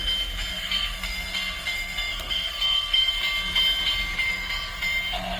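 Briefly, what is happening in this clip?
Small electric motor of a battery-powered toy train whirring steadily as it runs on plastic track.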